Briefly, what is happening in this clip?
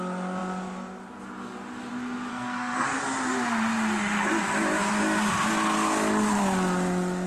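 Hill-climb hatchback race cars, an Opel Corsa and Renault Clios, driven flat out one after another: engines revving high and dropping in pitch at each gear change, with tyre squeal in the bends.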